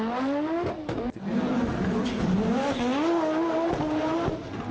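Audi quattro Group B rally car's turbocharged five-cylinder engine revving hard, its pitch climbing and falling repeatedly through gear changes. It breaks off sharply and briefly about a second in.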